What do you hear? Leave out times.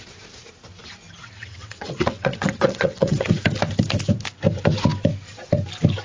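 Hands mixing wet red clay soil with water.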